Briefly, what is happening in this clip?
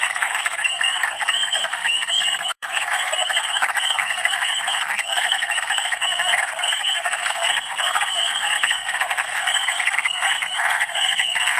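Wood frogs calling in a dense, unbroken spring breeding chorus, many short calls overlapping.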